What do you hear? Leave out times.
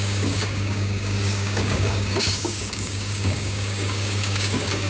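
A fully automatic plastic corner-connector screw assembly machine running in production.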